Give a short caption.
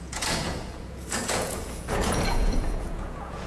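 A heavy cell door being unlocked and opened: a run of sharp knocks and clunks.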